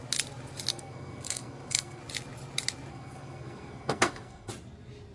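Black pepper grinder being twisted, a series of short rasping grinds, about eight in all, with a louder knock about four seconds in.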